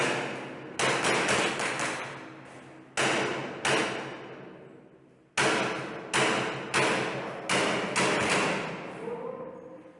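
About a dozen sharp bangs in clusters of two to four, each ringing on and dying away in the echoing concrete corridor.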